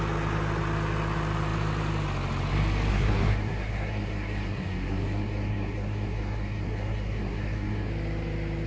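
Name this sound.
engine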